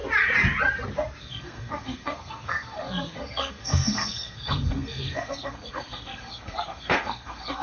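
Scattered short animal calls, with a few sharp clicks, the loudest about seven seconds in.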